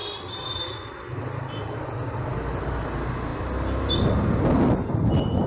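Road noise from a motor scooter riding through town traffic: a steady low rumble of engine and wind. It grows louder about halfway through, with a few sharp clicks and a thin high tone near the end.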